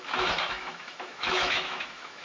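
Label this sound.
motorcycle kickstart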